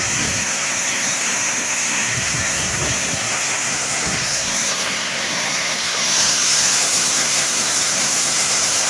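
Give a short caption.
Waterfall crashing over rock into a plunge pool: a steady rush of falling water whose level jumps up or down abruptly a few times.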